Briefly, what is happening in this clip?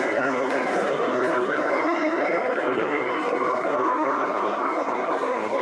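Several radio-controlled model tanks driving over sand: a steady, dense mechanical noise of their electric drive motors and gearboxes and their running tracks.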